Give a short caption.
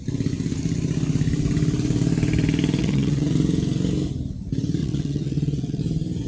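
A steady low outdoor rumble.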